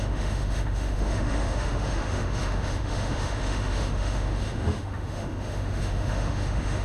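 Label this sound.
boat engine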